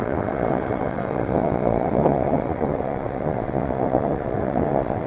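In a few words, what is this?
motorcycle ride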